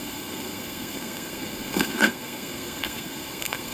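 A wooden carrying case with metal latches being handled and set down on a workbench: two sharp knocks about halfway through, then a few lighter clicks.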